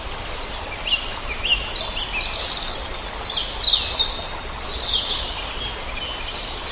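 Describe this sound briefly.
Birds chirping and singing in scattered clusters over a steady background hiss.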